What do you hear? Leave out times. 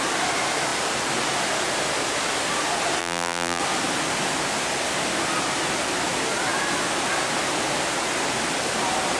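Steady rush of water pouring and splashing into a shallow pool, with faint voices in the background.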